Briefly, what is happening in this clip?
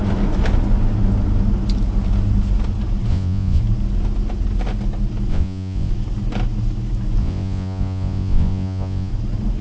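1967 Chevrolet's V8 engine and road noise at a steady cruising drone.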